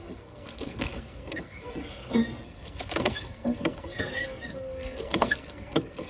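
Wooden oars of a rowboat being pulled, knocking in their rowlocks every second or so at uneven intervals.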